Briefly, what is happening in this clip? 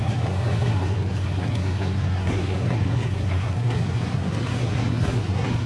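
Freight cars rolling slowly past, their wheels clicking over the rail joints in a continuous clickety-clack.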